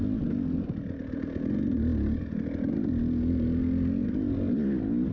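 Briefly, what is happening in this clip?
Dirt bike engine ridden hard over an enduro trail.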